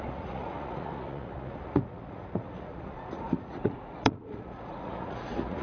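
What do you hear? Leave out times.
Handling noise.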